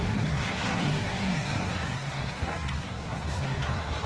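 Mercedes-Benz truck's diesel engine idling steadily.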